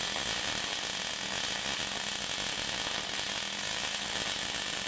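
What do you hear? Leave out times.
Arc welding a steel bracket onto an axle housing.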